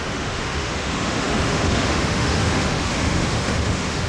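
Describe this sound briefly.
Ocean surf washing in over rocks.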